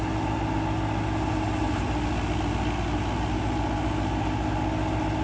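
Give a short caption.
New Holland Dabung 85 tractor's diesel engine running steadily under load, driving a wheat thresher through its PTO, the thresher's drum running along with it in one even, unbroken hum.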